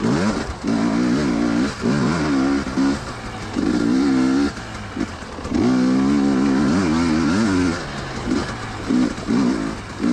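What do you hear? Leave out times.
Husqvarna TE 250i two-stroke single-cylinder dirt bike engine under a rider, the throttle opened and closed again and again so the engine pitch keeps rising and falling.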